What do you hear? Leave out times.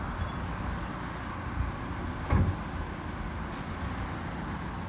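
Rapid DC electric-vehicle charger running during a charge session.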